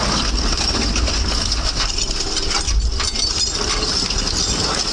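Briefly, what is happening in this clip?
Twin-shaft shredder shredding bicycles.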